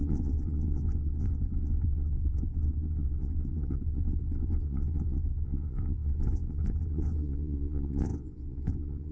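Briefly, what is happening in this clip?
Steady low rumble of wind and tyre noise from riding a bicycle, with scattered light clicks and rattles.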